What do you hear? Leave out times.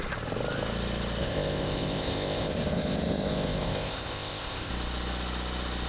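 Classic Mini engine being started: a few short bursts of cranking.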